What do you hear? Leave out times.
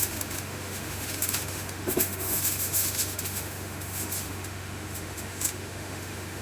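Steady low electrical hum of running workshop equipment.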